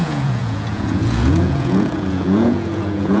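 Several six-cylinder demolition derby cars' engines revving up and down as they manoeuvre on the dirt, the pitch rising and falling repeatedly.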